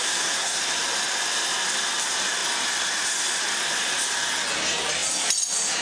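Steady rush of gas burners in a glassblowing hot shop, with the bench torch flame playing on the glass. The sound drops out briefly near the end.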